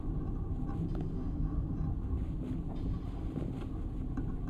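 A steady low engine-like rumble.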